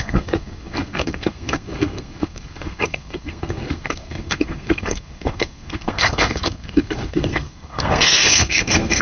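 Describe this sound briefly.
Close-up eating of fried instant noodles: repeated loud slurps as forkfuls of noodles are sucked in, with chewing and a metal fork scraping and clinking on a ceramic plate between them.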